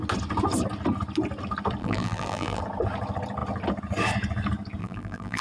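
Water splashing and trickling around a small fishing boat, with several sharp knocks as a freshly caught fish is handled in the boat, and a faint steady hum underneath.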